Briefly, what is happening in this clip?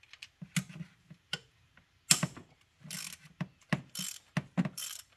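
Hand ratchet clicking as an E12 inverted-Torx socket on a long extension turns a bolt down in the engine.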